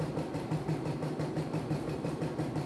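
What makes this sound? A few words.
embroidery machine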